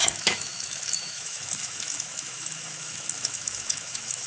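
Besan-coated chicken pieces frying in hot ghee: a steady sizzle full of small crackles, with a couple of louder pops near the start, just after the pieces have gone in.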